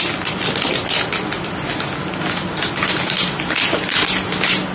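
Light, irregular clicks and crackles of small plastic parts and packaging being handled, in a quick cluster at the start and another about three seconds in.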